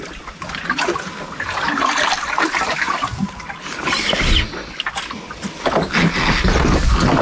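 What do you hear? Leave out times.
Sounds aboard a small fishing boat at sea: water sloshing against the hull with irregular knocks and clatter.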